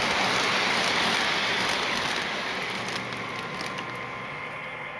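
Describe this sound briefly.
O-gauge model train passenger cars rolling along the track.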